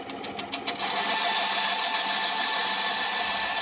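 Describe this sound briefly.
Bench-top band saw cutting a thin merbau strip.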